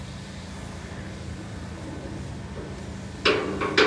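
Two loud metal clangs about half a second apart near the end, each ringing briefly, over a steady low mechanical hum.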